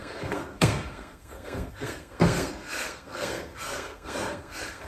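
Hard breathing with sharp exhales from a person doing burpees with push-ups, mixed with soft thumps and rubbing of hands and feet on a towel laid over a stone floor. Two exhales stand out, about a second in and near the middle.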